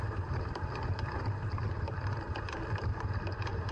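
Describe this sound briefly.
Bicycle riding over bumpy grass, heard from a camera mounted on the bike: a steady low rumble of wind and rolling tyres, with frequent light rattles and clicks from the bike.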